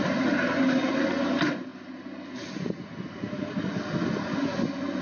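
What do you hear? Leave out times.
Wheel loader's diesel engine working under load as it pushes a heap of earth and rock with its bucket.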